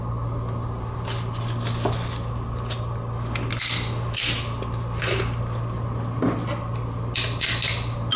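Metal garlic press clicking and scraping as garlic is squeezed through it and scraped off with a knife: a run of short, sharp clicks, loudest about three and a half seconds in and again near the end.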